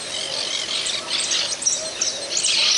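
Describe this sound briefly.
Wild birds calling and chirping in a wetland.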